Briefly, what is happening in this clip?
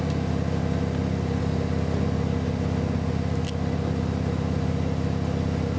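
A KiHa 40 series diesel railcar's engine running steadily under way, heard inside the passenger cabin as a constant low drone.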